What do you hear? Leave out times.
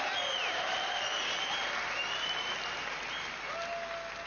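Concert audience applauding.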